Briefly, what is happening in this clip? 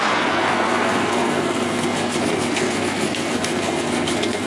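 Electric vegetable slicing machine running: a steady motor hum with irregular sharp clicks over it.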